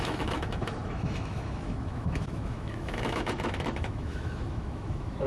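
Small clicks and taps of a plastic outboard stabilizer fin being handled and fitted onto the motor's anti-ventilation plate. They come in two short runs, one right at the start and one about three and a half seconds in, over a low steady rumble of wind and background.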